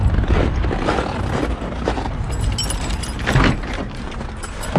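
Keys jangling and handling noise as a Volkswagen's driver's door is opened and someone climbs into the seat, with three sharp knocks in the second half.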